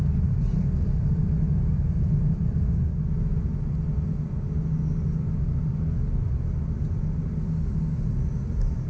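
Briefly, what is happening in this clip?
Airbus A350-900 cabin noise while taxiing: a steady low rumble from the Rolls-Royce Trent XWB engines at taxi power and the rolling airframe, heard from inside the cabin.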